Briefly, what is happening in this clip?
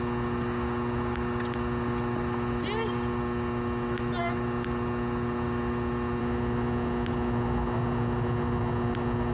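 Steady electrical mains hum, the buzz of the floodlights, with a few faint scattered ticks.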